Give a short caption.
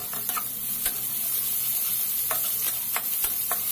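Chopped onion sizzling in hot oil in a kadhai on medium flame while a spatula stirs it, with scattered clicks and scrapes of the spatula against the pan.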